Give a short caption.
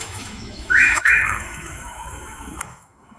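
Sheets of paper burning in a copper brazier, the fire crackling in scattered sharp clicks.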